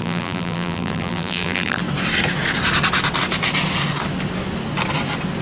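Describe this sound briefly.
Sheets of cardstock in a paper pad being turned over and slid against one another, in short irregular rustles with a few sharp light taps. A faint steady low hum runs underneath.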